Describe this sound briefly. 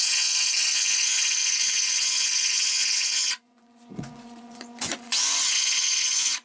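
Ryobi cordless jigsaw sawing through a soft cedar board. It runs in four stretches.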